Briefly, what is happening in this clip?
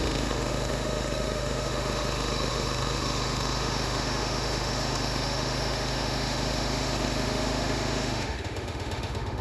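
Briggs & Stratton 675 Series 190 cc lawnmower engine on a log splitter starting at once and running steadily, now that its starting spring is wired so it always gets spark.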